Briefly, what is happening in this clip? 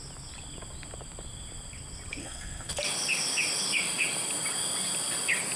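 Steady high-pitched drone of insects.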